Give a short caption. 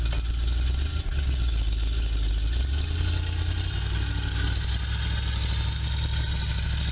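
Big-block 427 cubic-inch gasoline V8 of a 1979 Chevrolet C60 grain truck idling steadily.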